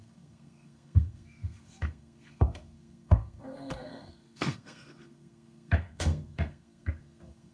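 Irregular soft thumps and knocks, about a dozen and bunched together near the end, from a toddler moving about at the top of the stairs. A brief child's vocal sound comes about three and a half seconds in.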